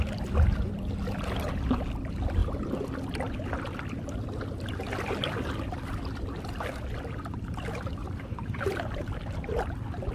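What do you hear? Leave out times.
Water sloshing and lapping around a small boat.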